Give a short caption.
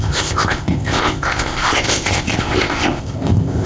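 A Real Littles mini pack being unpacked: the cardboard box handled and a crinkly purple plastic bag pulled out and handled, a continuous run of quick crackles and rustles.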